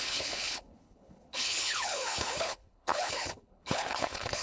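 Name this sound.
power drill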